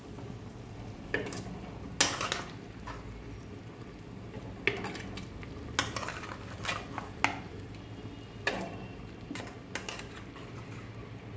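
Spatula scraping and knocking against a metal kadai and the rim of a clay pot as cooked chicken curry pieces are scooped out and dropped in. The knocks are sharp and irregular, about one a second, over a steady low hum.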